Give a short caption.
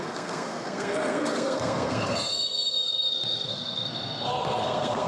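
Futsal ball being kicked and bouncing on a wooden sports-hall floor, the thuds echoing in the large hall, with players shouting over the play.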